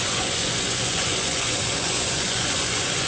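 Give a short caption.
Minced meat and vegetables frying in oil in a non-stick pan, a steady sizzle, while a metal spoon stirs and scrapes through the mixture with occasional light clicks against the pan.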